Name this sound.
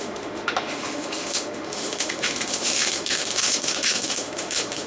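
packaging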